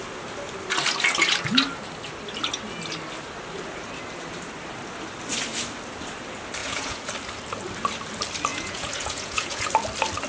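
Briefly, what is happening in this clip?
Water poured from a clay jug trickling and splashing over fresh herbs in a metal bowl as hands swish and rinse the greens, with a few sharp knocks.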